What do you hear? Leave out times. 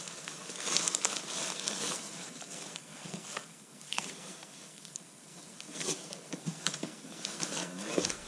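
Crumpled packing paper and plastic wrap rustling and crinkling as a wooden camera is handled inside a cardboard box.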